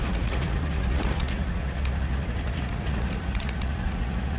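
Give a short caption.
A motor vehicle's engine running at a steady low hum, with frequent clicks and rattles over it.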